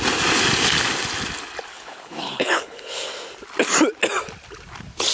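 A person jumping into a river: a sudden loud splash as the body hits the water, lasting about a second and a half, then several short sharp sounds over the next few seconds.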